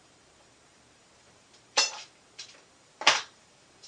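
Two sharp knocks of hard objects about a second and a half apart, with a fainter tap between them.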